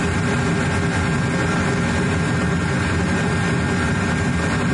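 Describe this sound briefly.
Mr. Heater 75,000 BTU forced-air kerosene heater running just after ignition.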